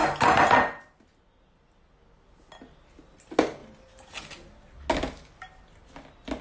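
A loud burst of sound in the first second, then a wooden spoon clinking against a large glass mixing bowl: several sharp knocks with short ringing in the second half.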